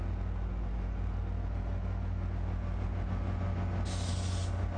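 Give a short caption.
Diesel commuter train standing with its locomotive engine running in a steady, even hum.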